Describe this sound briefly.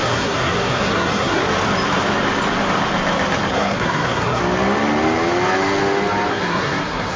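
Street traffic with a motor vehicle's engine running.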